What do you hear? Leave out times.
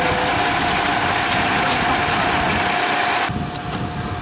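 Diesel locomotive idling: a steady engine and machinery hum with a constant whine.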